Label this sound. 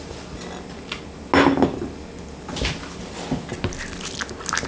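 cookware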